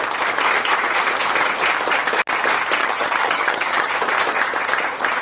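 Audience applauding: a dense, steady clatter of many hands clapping, broken by a split-second gap about halfway through.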